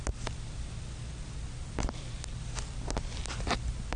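Steady low hum and hiss inside a parked airliner's cabin, with a few short clicks and taps scattered through it.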